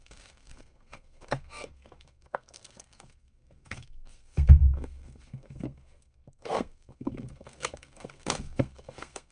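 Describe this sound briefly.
Clear plastic shrink-wrap being torn and crinkled off sealed trading-card hobby boxes, in a quick run of sharp crackles. Three dull thumps.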